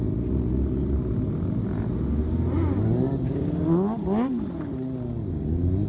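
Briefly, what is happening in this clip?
Sport motorcycle engines revving up and down over and over, each rev a rising and falling whine over a steady low engine drone.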